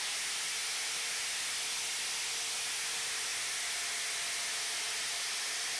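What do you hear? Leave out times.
Homemade feed blender: a corded electric drill spins a blade inside a plastic drum, chopping dried corn kernels into coarse feed.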